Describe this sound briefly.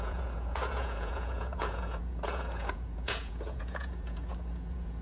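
Small clicks and rubbing of a diecast Range Rover Sport scale model being handled, its doors opened and its body turned over in the hands.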